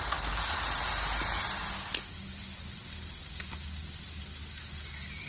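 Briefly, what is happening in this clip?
Whole chicken sizzling as it fries between two hot flat stones over a wood fire.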